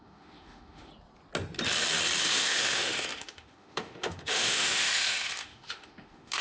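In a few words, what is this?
electric ratchet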